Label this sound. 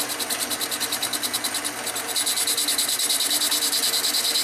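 metal lathe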